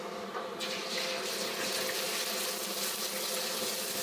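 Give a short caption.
Gas wok burner running steadily under a wok of hot oil, with a few metal clinks from a ladle and bowl.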